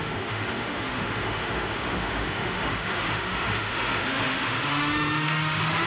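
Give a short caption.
Countertop blender puréeing a mango and red pepper dressing.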